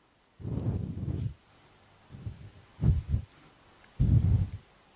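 Handheld microphone held at the mouth picking up breath puffs and handling noise. Four muffled, low-pitched bursts, each under a second long.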